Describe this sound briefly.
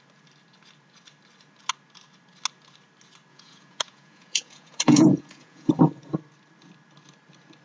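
Hand-held small permanent-magnet DC motor being taken apart: a few faint clicks.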